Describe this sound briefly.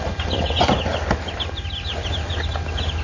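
Week-old Muscovy ducklings peeping inside a ventilated cardboard chick box, with many short, high, falling cheeps overlapping.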